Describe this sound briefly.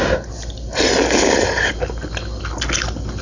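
Close-up crunching and chewing of radish kimchi, a run of short, sharp crunches.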